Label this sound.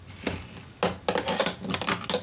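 pouring water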